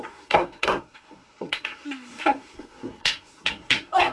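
A series of sharp clicks and knocks at uneven intervals, with a short low sliding tone just after the middle.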